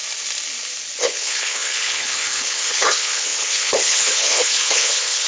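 Chopped brinjal (aubergine) sizzling in hot oil in a metal kadai as it is stirred, the sizzle growing louder about one and a half seconds in. A perforated steel spatula clinks against the pan three times.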